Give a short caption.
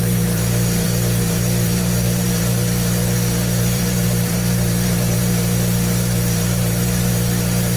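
A Central Machinery 6-inch bench grinder with a buffing wheel is running, and a golf iron's head is pressed against the buff.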